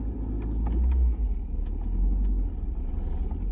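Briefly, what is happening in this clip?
A car driving along.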